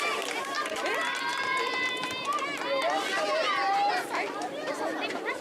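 Several high-pitched children's voices calling and shouting over one another during a youth soccer game, with no clear words.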